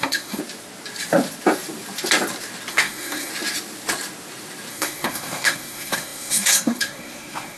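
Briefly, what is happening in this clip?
Venetian blind slats clicking and rattling against each other as a cat pushes through them.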